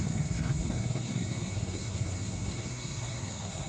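A steady low mechanical hum, like an engine running evenly, under a steady high-pitched hiss.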